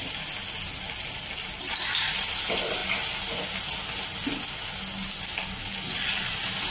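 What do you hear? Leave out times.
Batter-coated cauliflower florets frying in hot oil in a nonstick wok, a steady sizzle. Scattered light clicks and taps come from the spoon against the pan as more florets are dropped in.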